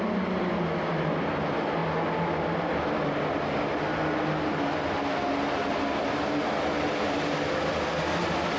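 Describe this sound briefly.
Case IH MX270 pulling tractor's diesel engine running flat out as it drags the weight sled down the dirt track.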